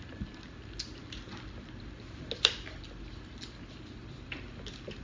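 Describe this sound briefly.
People eating a seafood boil with their hands: quiet chewing with scattered small clicks and crackles from handling the food.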